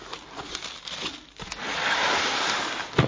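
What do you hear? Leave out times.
Cardboard packaging being handled.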